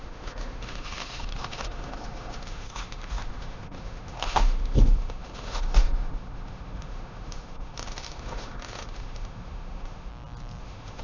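A foil trading-card pack wrapper being torn open and crinkled by gloved hands, in several short crackly bursts, loudest around the middle.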